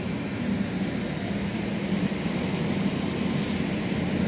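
Running CNC router equipment: a steady machine drone with a low hum.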